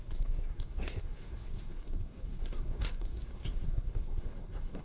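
Eating sounds: lips smacking and chewing as shell-on seafood boil shrimp are peeled and eaten, with scattered small wet clicks, over a steady low hum.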